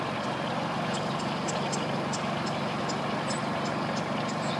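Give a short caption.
A large flock of blackbirds calling all at once: a steady din of massed chatter, pricked with many sharp high chips, over a low steady hum.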